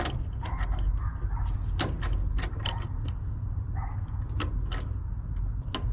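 Scattered sharp clicks and light taps as multimeter test probes and control wires are handled at an air-conditioner condenser's contactor, with one louder click about two seconds in, over a steady deep rumble.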